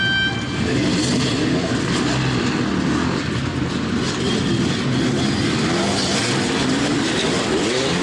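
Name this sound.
dirt bike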